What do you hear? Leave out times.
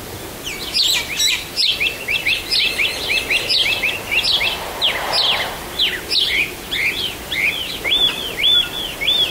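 Birds singing in a dawn chorus, with many quick chirps and trills overlapping throughout.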